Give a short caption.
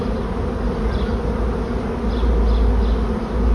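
A swarm of honey bees buzzing steadily in the air as it moves into a swarm trap.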